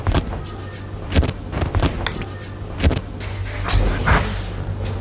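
A few soft knocks and rustles of people moving in a small room, the strongest about four seconds in, over a low steady hum.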